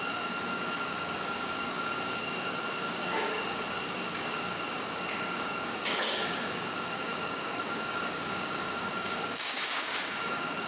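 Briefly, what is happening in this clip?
MIG welder laying short tack or stitch welds on a steel frame rail.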